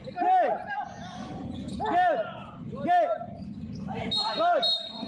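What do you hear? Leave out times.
Basketball game in play.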